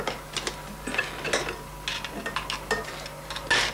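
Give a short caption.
Metal cutlery clinking and scraping against an aluminium cooking pot: scattered clinks and knocks.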